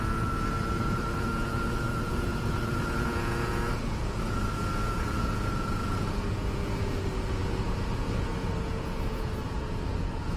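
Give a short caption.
Kawasaki Ninja RR's 150 cc single-cylinder two-stroke engine pulling under way.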